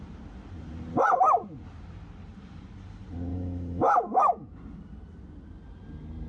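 Border collie barking in two quick double barks, the first about a second in and the second about three seconds later, with low growling before the second pair.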